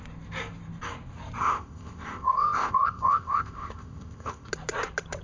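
Pit bull puppy panting in steady, even breaths. About halfway through comes a short run of high, rising squeaks, and near the end a quick series of sharp clicks.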